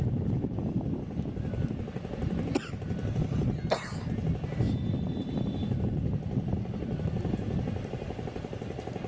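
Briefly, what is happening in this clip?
Wind buffeting the microphone, a loud, uneven low rumble.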